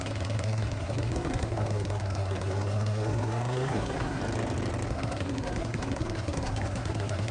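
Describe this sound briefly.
Chevrolet 454 big-block V8 in an old motorhome, running on stale gasoline poured down the carburetor because mice chewed the fuel line.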